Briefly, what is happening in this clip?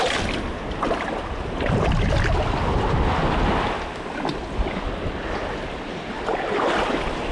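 Small waves washing over a rocky shoreline, with wind buffeting the microphone.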